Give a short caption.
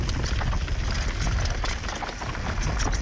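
Mountain bike descending a dry, rocky dirt trail at speed: tyres rolling and skidding on loose dirt, with frequent knocks and rattles from the bike over bumps.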